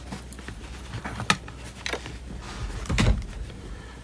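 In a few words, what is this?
tool handling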